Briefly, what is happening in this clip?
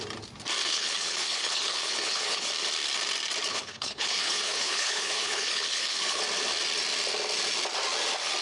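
A power tool cutting through metal in two long runs while an AC condensing unit is dismantled.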